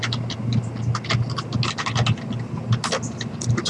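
Computer keyboard being typed on: a faint, irregular run of key clicks as a short line of text is entered.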